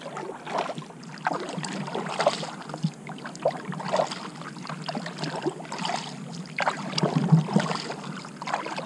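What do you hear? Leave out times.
Kayak paddle strokes.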